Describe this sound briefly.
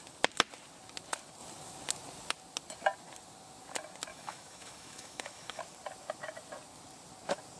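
Wood campfire crackling: irregular sharp pops and snaps over a faint steady hiss.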